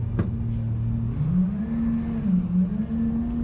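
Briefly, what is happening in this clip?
Rear-loader garbage truck's engine running as the truck drives, its pitch rising and falling several times as it speeds up and slows, with road and wind noise.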